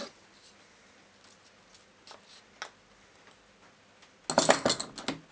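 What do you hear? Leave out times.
Small pine workpieces being handled during a glue-up: a few light wooden knocks.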